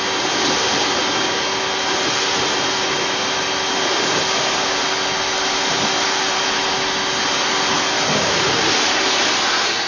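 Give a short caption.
Ryobi electric pressure washer running while its spray rinses a trailer wall: a steady motor-and-pump hum over the hiss of water spray.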